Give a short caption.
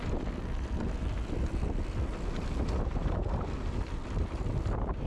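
Wind buffeting the GoPro's microphone as a Giant Reign mountain bike rolls fast down a dirt trail. Tyre noise runs under a steady rumble, with many small clicks and rattles from the bike over rough ground.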